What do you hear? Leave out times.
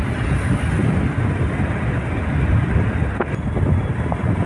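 Road noise of a moving vehicle with wind buffeting the microphone: a steady low rumble.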